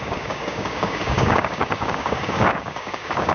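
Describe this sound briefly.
Moving passenger train: coach wheels clattering over the rail joints under a steady rush of running noise, heard from an open coach window.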